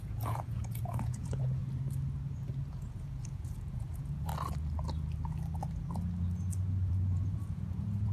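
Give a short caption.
Siberian husky gnawing on a raw steak bone, chewing with sharp cracks of teeth on bone.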